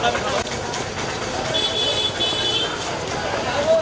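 Busy street noise with crowd voices, and a vehicle horn honking twice in short high-pitched blasts about two seconds in.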